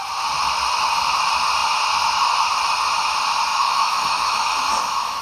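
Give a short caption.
Sound-fitted model of BR Standard Class 9F steam locomotive 92220 Evening Star.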